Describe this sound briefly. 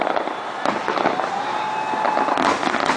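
Aerial fireworks display: a steady run of bangs from bursting shells over dense crackling.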